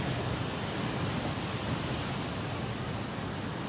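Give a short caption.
Sea surf breaking and washing over a rocky shore, a steady rushing that swells and eases.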